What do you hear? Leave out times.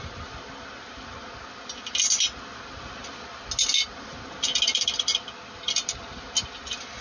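Hand tools and small metal parts clinking and rattling during chainsaw reassembly. The clinks come in scattered, short jingles.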